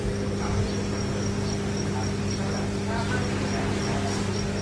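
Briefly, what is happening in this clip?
Steady low electrical hum of aquarium equipment.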